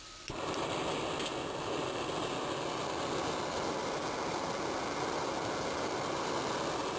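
Small tube-fed gas burner: a sharp click a little under half a second in as it lights, then the steady roar of its blue flame.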